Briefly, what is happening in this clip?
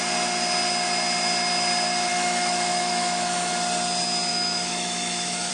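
BS-180 knife-type hammer mill running steadily while grinding dry moringa leaves through a 4 mm screen: a loud, even whirring hum with a steady high whine over it.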